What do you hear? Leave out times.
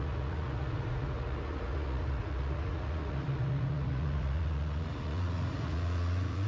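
2013 Subaru STI's turbocharged 2.5-litre flat-four engine running on a chassis dyno, its pitch shifting up and down.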